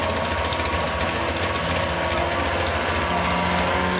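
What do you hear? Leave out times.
Pulling truck's engine at full throttle dragging the weight sled down the track.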